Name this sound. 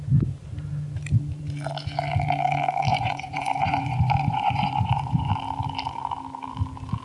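water pouring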